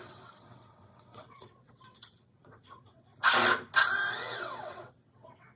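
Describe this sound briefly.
Cordless drill backing screws out of a timber pergola beam in short bursts.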